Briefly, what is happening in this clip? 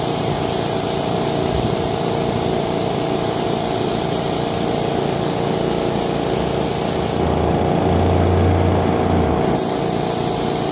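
Gravity-feed spray gun hissing steadily as compressed air atomizes finish onto a wood slab tabletop.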